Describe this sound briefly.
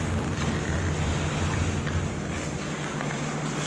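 Ice hockey skates scraping and gliding on the rink ice, with a few faint stick or puck clicks, over a steady low hum.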